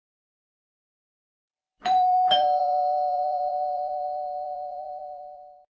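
Two-note ding-dong doorbell chime: about two seconds in, a higher note and then a lower one half a second later, both ringing and fading away over about three seconds. The visitor is arriving at the door.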